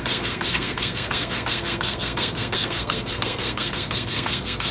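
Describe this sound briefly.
An old chisel's steel bevel being rubbed rapidly back and forth on the sharpening stone of an MPower FastTrack Mk2 guided sharpener, in a fast, even rhythm of strokes.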